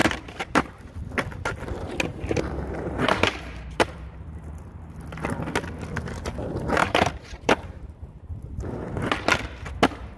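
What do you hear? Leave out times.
Skateboard wheels rolling over rough asphalt, with repeated sharp clacks of the board popping, hitting a concrete ledge and landing. Between them the board scrapes along the ledge, over several attempts at a nose trick.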